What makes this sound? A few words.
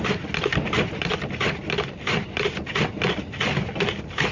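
mandoline slicer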